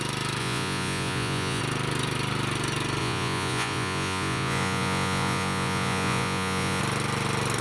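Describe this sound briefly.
Walk-behind tiller's small single-cylinder petrol engine running steadily under load as its rotary tines churn garden soil.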